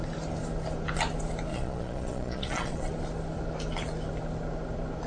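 A dog's mouth smacking and licking with a few faint sharp ticks as its muzzle is wiped with a tissue, over a steady low hum.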